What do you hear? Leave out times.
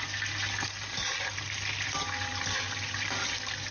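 Prawns deep-frying in hot oil: a steady sizzle with frequent pops and crackles, the oil spattering because of the water on the prawns.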